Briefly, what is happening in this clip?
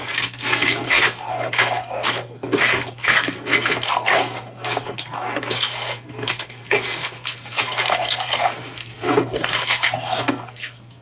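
Powdery shaved ice crunching softly as it is chewed.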